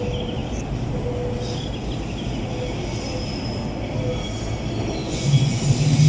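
JR East E721 series electric train pulling into the platform. Its running noise is steady at first and grows clearly louder from about four and a half seconds in as it draws near.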